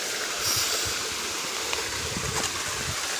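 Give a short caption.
Steady rush of stream water running over rocks, with a few faint knocks of shoes stepping on rock.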